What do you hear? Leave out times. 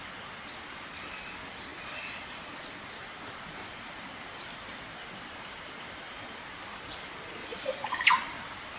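Birds chirping and calling over a steady, pulsing insect trill.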